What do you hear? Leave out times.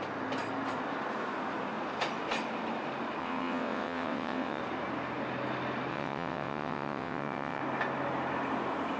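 British Rail Class 121 single-car diesel railcar pulling away, its diesel engines running steadily, with scattered clicks of the wheels over rail joints.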